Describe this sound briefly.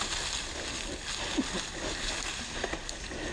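Mountain bike rolling down a dirt trail covered in dry leaves.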